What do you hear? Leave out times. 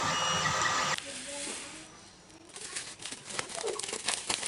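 Creality Ender 3D printer's stepper motors whining in several steady tones with short pitch slides as the print head moves.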